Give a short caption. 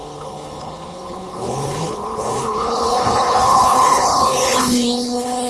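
Small two-stroke petrol engines (23cc and 29cc) of HPI Baja 5B 1/5-scale RC buggies revving up and down as they race on dirt.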